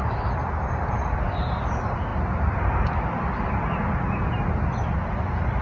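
Garden ambience: a few faint bird chirps over a steady low background rumble.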